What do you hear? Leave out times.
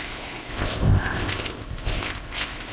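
Plastic window tint film being handled on a wet car window: faint, irregular crinkling and rustling with scattered small clicks.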